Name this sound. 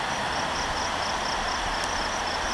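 insect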